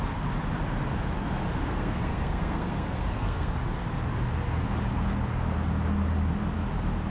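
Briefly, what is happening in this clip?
Steady road traffic noise from a busy city street.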